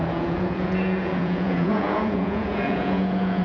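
Low bowed cello notes, held long and slow, stepping up in pitch about halfway through, heard over a thick noisy background in a rough live recording.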